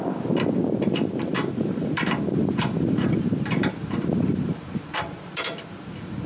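Small metal parts on a sawmill head clicking and ticking as hands fit and turn them, in irregular sharp clicks about one or two a second.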